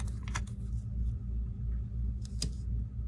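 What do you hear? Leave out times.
Paper stickers being peeled and pressed onto a planner page by hand: a scatter of sharp ticks and clicks from fingertips and nails on the paper, with short soft rustles of the sticker sheet. A steady low hum runs underneath.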